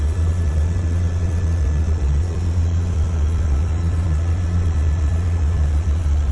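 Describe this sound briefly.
Cabin noise of an AS350 B3e helicopter in flight: a deep, steady rotor drone with steady high whines from its Arriel turboshaft engine and gearbox.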